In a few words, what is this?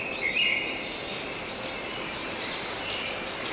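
bird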